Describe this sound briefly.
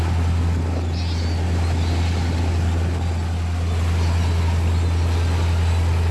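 Tour boat's engine running with a steady low drone, over the rushing churn of its wake behind the stern.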